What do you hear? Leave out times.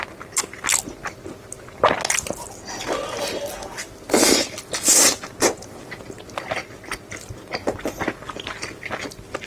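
Close-miked biting and chewing of chili-and-sesame-coated chicken legs: irregular crunches and wet chewing clicks, picked up by a clip-on microphone near the mouth.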